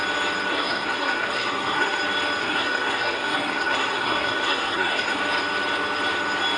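Metal-working lathe running at a steady speed with a constant whine, while a 4 mm twist drill in the tailstock chuck bores through a spinning PVC workpiece.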